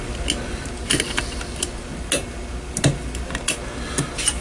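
Small metal parts of a sound level calibrator clicking and ticking as they are worked loose by hand: about ten light, irregular clicks, a few sharper than the rest.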